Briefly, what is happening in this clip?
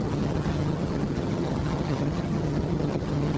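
Steady rumble of road and wind noise from a moving car, heaviest in the low end and unchanging throughout.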